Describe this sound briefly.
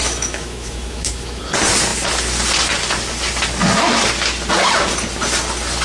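Zipper on the fabric cover of a Panda portable clothes dryer being pulled closed in several rasping strokes.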